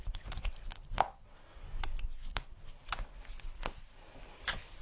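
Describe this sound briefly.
Close-miked crackly clicking and scratching from a small plastic lip gloss tube and its wand being handled and tapped right at the microphone, with hand movements at the microphone; the clicks come thick and irregular throughout.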